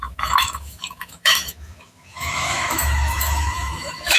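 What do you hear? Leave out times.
Chunks of fresh coconut scooped from a steel bowl and tipped into a stainless-steel mixer-grinder jar: about six short rattles of pieces dropping and clinking against the steel.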